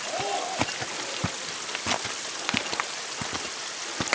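Footsteps crunching on the loose stones of a rocky trail at a steady walking pace, about one step every two-thirds of a second, over a steady hiss.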